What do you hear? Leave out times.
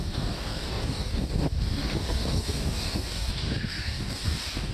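Wind buffeting the microphone of a camera carried downhill at speed: a loud, steady low rumble, with a hiss of sliding over snow.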